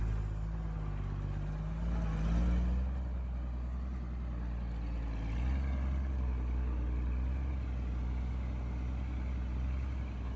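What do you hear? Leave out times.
Heavy diesel dump truck engine running under load.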